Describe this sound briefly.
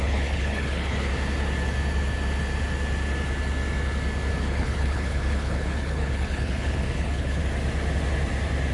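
Helicopter heard from inside the cabin: a steady, loud low drone of engine and rotor with a thin high whine over it.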